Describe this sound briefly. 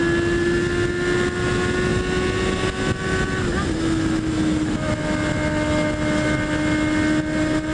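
Honda Hornet 600's inline-four engine cruising at highway speed, about 120 km/h, with heavy wind rush on a helmet-mounted camera.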